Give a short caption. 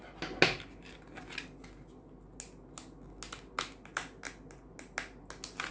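Thin plastic packaging bags crinkling and rustling as they are cut open with scissors and handled, with scattered sharp clicks and taps.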